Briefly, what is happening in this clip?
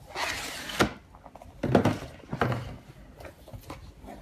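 Cardboard packaging being handled and opened on a wooden table.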